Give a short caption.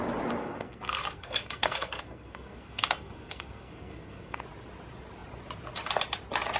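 Eating sounds: a spoon clicking and scraping against a glass cup of yogurt, with chewing.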